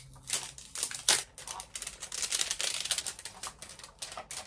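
Paper and card being handled: a small paper envelope opened and a card pulled out of it, giving a run of rustling with many light clicks and taps, and a thicker stretch of rustling about half-way through.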